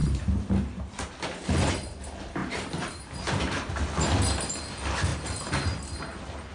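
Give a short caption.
Kittens playing: irregular thumps and taps of paws scampering and pouncing on a hard floor, with rustling and scratching from the fabric play tunnel and cardboard scratcher.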